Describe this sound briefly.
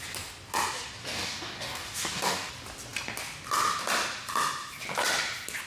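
A long pickleball rally.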